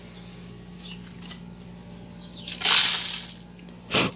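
Handling noise: a loud crackling rustle about three seconds in, then a shorter scrape just after four seconds, over a faint steady hum.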